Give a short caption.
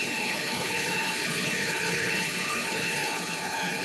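Cordless handheld vacuum cleaner's motor running steadily with a high whine while it sucks at the carpet.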